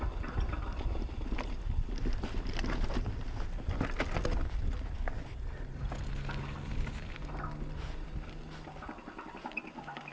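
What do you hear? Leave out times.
Wind buffeting a helmet action camera's microphone while a mountain bike's tyres roll over loose stones, with the bike rattling on the rocky track.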